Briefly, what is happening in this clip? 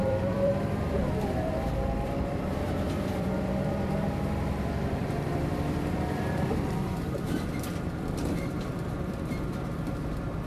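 MAN NG 262 articulated city bus driving.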